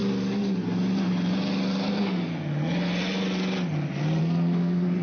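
A Ford Super Duty pickup's diesel V8 running hard at high revs while pulling a weight-transfer sled. Its pitch dips briefly and recovers three times, and it falls off right at the end as the pull finishes.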